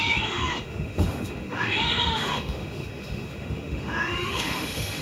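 A cat meowing three times, about two seconds apart, each call rising and then falling in pitch; the middle one is the longest and clearest. A soft knock comes between the first two meows.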